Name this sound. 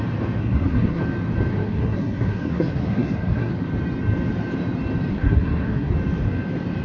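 freight train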